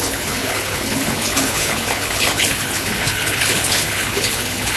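Steady rush and splash of running water.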